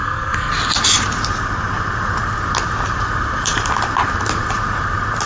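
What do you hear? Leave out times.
Folded origami paper being handled, pressed and smoothed by hand: scattered short paper rustles and clicks at irregular intervals over a steady faint background hiss.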